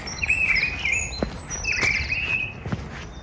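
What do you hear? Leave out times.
Songbirds singing.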